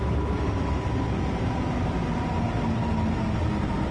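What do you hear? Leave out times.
MTR M-Train metro car braking into a station: the whine of its electric traction equipment falls steadily in pitch as the train slows, over the rumble of wheels on rail. On this car the falling whine, the 'ghost' sound that rail fans listen for, is a weakened one.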